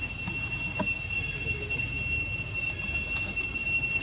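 Insects droning in a steady, high-pitched whine that holds one pitch throughout, with a few faint ticks from the leaf litter.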